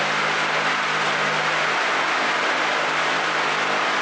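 Steady low hiss with a faint steady hum underneath: room tone, with no distinct events.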